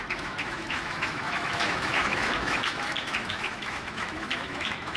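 Audience applauding. The clapping swells to its loudest about halfway through, then dies away near the end.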